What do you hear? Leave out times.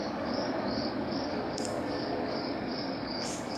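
Crickets chirping in a steady, evenly spaced pulse over a low, even background hiss.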